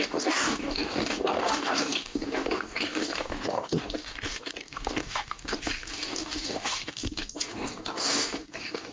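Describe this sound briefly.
Close-miked eating sounds.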